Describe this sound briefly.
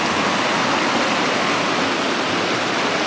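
Steady rushing noise of running water, even and unbroken throughout.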